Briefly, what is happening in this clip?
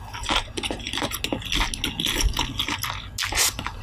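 Close-miked eating: wet, crisp biting and chewing of a lettuce-leaf wrap, many sharp crunches one after another.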